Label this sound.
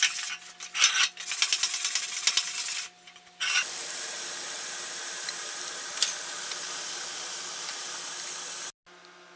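sandpaper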